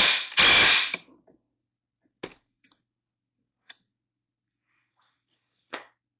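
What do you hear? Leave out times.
Cordless impact driver hammering in several short bursts as it drives screws that fasten a barstool leg to its seat frame, until they are tight.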